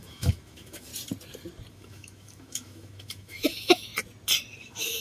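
Clear plastic bag rustling and crinkling in someone's hands in several loud bursts over the last two seconds, after scattered small clicks and taps, with a few short voice sounds.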